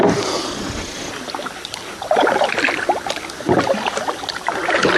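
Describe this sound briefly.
Kayak being paddled while trolling: irregular paddle strokes and splashes in the water, with scattered knocks of the paddle and gear against the hull.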